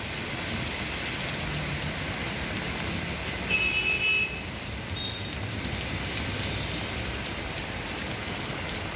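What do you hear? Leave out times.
Steady rain and road traffic on a flooded street, with cars and motorbikes wading through the water. Short vehicle-horn beeps cut through a few times.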